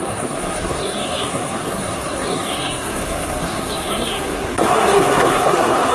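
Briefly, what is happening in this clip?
Outdoor ambience.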